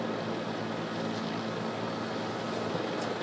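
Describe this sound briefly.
Steady drone of a news helicopter's engine and rotors with a constant low hum and hiss, picked up by its onboard microphone.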